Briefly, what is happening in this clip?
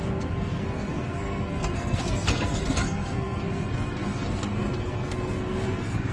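Tractor engine running and driving noise heard from inside the cab, steady throughout.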